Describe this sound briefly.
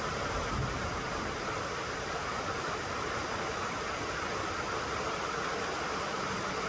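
Heavy rain falling steadily, a dense even hiss. Three brief low rumbles rise under it.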